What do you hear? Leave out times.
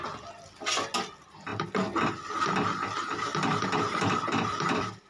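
Wooden spatula stirring and scraping a thick, bubbling jaggery syrup with ground spices in a non-stick frying pan, in runs of quick strokes with a few short pauses.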